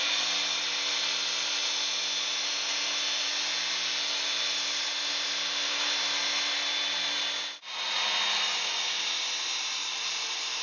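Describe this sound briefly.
Work Sharp Ken Onion Edition belt sharpener running with a Condor Selknam knife's steel blade pressed against its abrasive belt: a steady grinding hiss with a high whine over the motor's hum, as the belt takes off heavy stock and throws sparks.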